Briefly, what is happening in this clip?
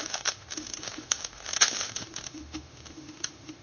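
A 4x4x4 puzzle cube being turned by hand, its plastic layers clicking and scraping in runs of turns with brief pauses, as an edge-parity algorithm is worked through slowly.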